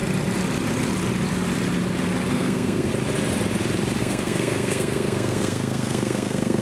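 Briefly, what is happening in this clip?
Heavy box-girder transporter and launcher machinery with its engine running steadily: a low drone whose pitch wavers a little.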